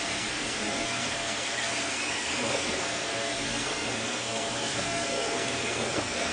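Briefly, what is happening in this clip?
Carpet steam-cleaning (hot water extraction) machine running steadily: a constant rushing vacuum noise with a thin, steady whine over it.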